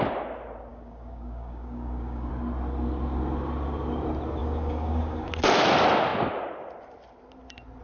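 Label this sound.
rifle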